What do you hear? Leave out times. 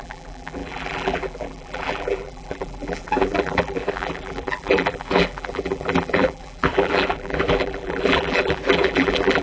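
Hands handling a boxed plastic toy recycling truck.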